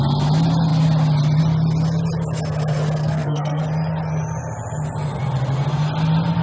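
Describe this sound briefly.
Tank engines running as the tanks move off: a loud, steady low drone that shifts between two pitches, with a high whine that rises in pitch a few times.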